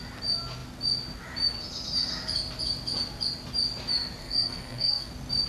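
A cricket chirping in a steady rhythm, about two short high chirps a second, over a faint low electrical hum.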